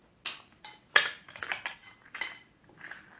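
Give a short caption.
Pasta pieces rattling and scraping as a toddler stirs them in a small toy pot.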